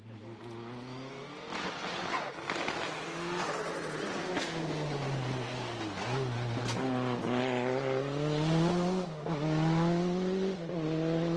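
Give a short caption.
Lancia Delta HF Integrale Group A rally cars' turbocharged four-cylinder engines revving hard, the pitch climbing and falling repeatedly as they accelerate and shift through the gears past the microphone, with sharp pops in between.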